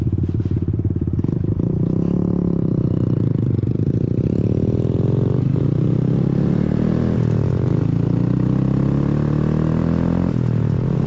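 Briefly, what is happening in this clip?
Honda Grom's small 125 cc single-cylinder engine under way. Its pitch climbs as it accelerates and drops sharply at gear changes, several times.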